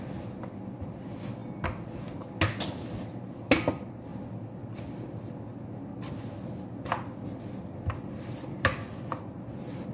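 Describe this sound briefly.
Metal rolling pin rolling out pizza dough on a plastic-covered table.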